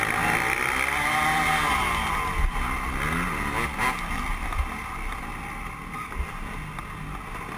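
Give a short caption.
Onboard sound of a dirt bike racing along a wooded trail: the engine revs up and down continuously as the rider works the throttle, with wind and rattle over the microphone.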